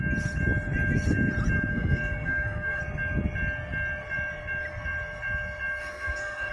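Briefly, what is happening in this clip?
Adelaide Metro 4000 class electric multiple unit arriving and standing at the platform, giving a steady high-pitched electrical whine over a low rumble.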